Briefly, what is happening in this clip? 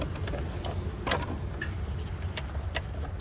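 Metal clicks and knocks from the cable head of a fibre-optic cable blowing machine as its guider, seal and airlock parts are handled and clamped.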